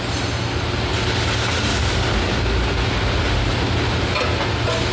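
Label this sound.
metal clinks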